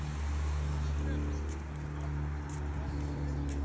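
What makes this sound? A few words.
car engine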